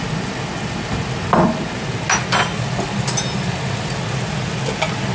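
Mushroom sauce sizzling in a frying pan over a steady low hum, with a few sharp clinks and knocks of a spoon against pan and bottle. The loudest knock comes about a second in, with a short ring after it.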